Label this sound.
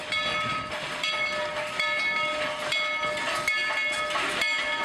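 steam locomotive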